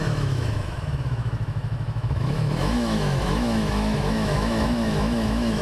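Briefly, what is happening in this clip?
Sport motorcycle engine heard from the rider's helmet camera, its revs rising and falling again and again as the bike is ridden slowly through traffic.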